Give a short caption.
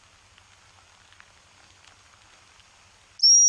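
Steady rain pattering, with scattered faint drop ticks.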